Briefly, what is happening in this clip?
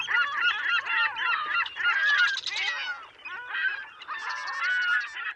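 A flock of birds calling over one another, many quick overlapping calls with no break.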